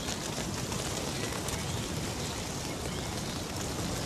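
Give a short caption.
Outdoor nature ambience: small birds chirping over a steady, crackly rustling hiss.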